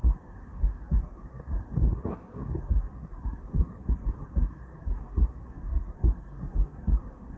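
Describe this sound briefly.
Human heartbeat heard through the diaphragm of an Elko EL 050 Alpha Tone stethoscope: a steady run of low, dull thumps.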